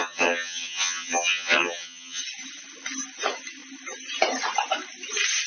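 A steel spoon scraping and knocking against a steel frying pan while onions and tomato pieces are stirred in hot oil, over a steady sizzle. The sizzle grows louder near the end.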